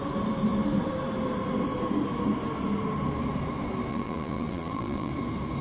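DB Class 430 S-Bahn electric train pulling in along the platform and slowing, with a rolling rumble, a steady whine and a second whine that falls slowly in pitch as it loses speed.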